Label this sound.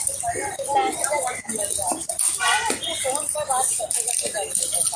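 voices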